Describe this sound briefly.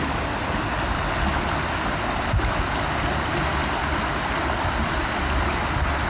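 Steady rush of a shallow, stony creek flowing over rocks, with a few light knocks.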